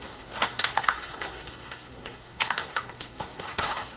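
Dry clicks and rattles in three short clusters as a packet of rice mix is shaken and tapped to get the seasoning out from the bottom.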